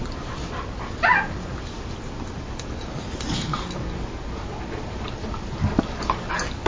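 Dogs tugging on a rope toy in play: one short, faint dog vocalization about a second in, then scattered faint clicks and scuffles that bunch up near the end.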